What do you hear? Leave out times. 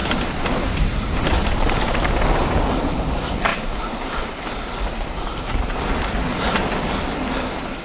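Mountain bike running fast down a dirt forest trail: a continuous rumble of tyres on dirt, with scattered clicks and knocks as the bike rattles over bumps.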